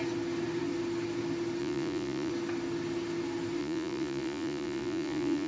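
A steady machine hum holding one low steady tone, with a short click near the end.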